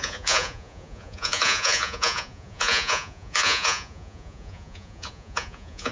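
Plastic clicks and light rattles from a spray mop's handle being turned over in the hands, in short clusters about a second apart, with two fainter clicks near the end.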